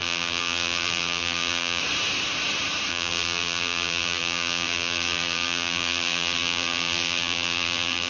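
Countertop blender motor running at a steady speed, puréeing raspberries and other red berries with orange juice into a smoothie; it winds down near the end.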